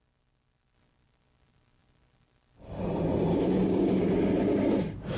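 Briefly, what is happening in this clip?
A snake hissing.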